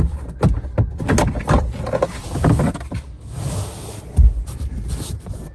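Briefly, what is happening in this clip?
Irregular plastic clicks, knocks and rubbing as a Jeep Wrangler's plastic floor air duct is wiggled and pulled free of its snap tabs under the dash.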